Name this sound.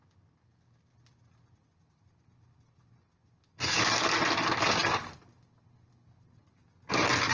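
plastic bag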